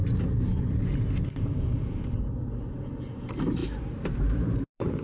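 Car driving slowly, its road and engine rumble heard from inside the cabin. The sound breaks off for a moment near the end.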